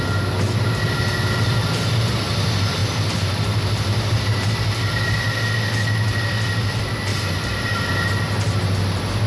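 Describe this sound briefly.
Passenger train running along the line, heard from inside a coach: a steady loud rumble of wheels on rails.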